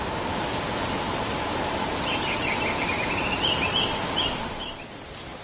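A songbird singing over a steady rush of creek water. It gives a thin high whistle about a second in, then a quick run of chirping notes. The water noise drops off abruptly near the end.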